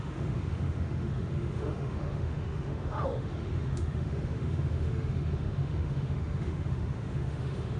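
A steady low rumble of background noise, with a short voice about three seconds in and a single click at four seconds.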